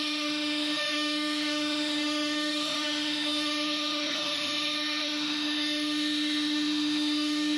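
Air-cooled spindle of a CNC router running at speed: a steady, high-pitched machine whine over a continuous hiss.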